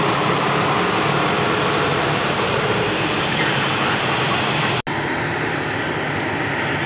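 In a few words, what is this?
jet engine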